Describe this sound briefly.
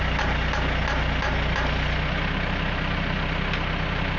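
Telehandler's diesel engine running near idle, its note stepping up and down several times as the boom is worked to raise the mast.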